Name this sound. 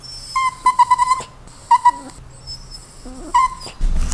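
dog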